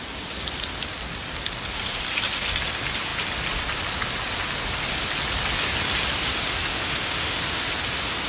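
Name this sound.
rain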